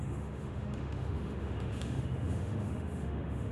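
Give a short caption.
Chalk writing on a blackboard: faint scratching strokes with a few light ticks, over a steady low room hum.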